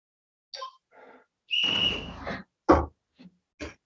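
Sounds of karate training picked up by microphones on a video call: a short hissing whistle about two seconds in, then two sharp thumps about a second apart near the end.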